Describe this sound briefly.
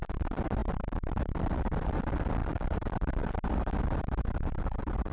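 Loud steady road and engine noise inside a police car driving at highway speed.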